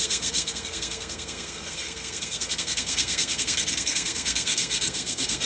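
A pencil or crayon colouring on paper in quick, even back-and-forth strokes: a steady scratchy rubbing while a dark area is shaded in.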